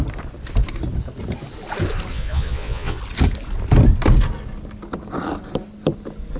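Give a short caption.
Knocks and thuds of gear being handled on a bass boat's fiberglass front deck.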